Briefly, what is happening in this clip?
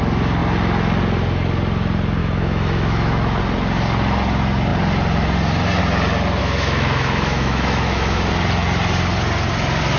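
Rotor noise of a formation of MV-22 Osprey tiltrotors and white-topped Marine One helicopters lifting off and climbing.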